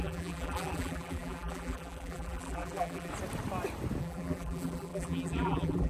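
Wind buffeting the microphone as a low, uneven rumble, with brief faint voices now and then.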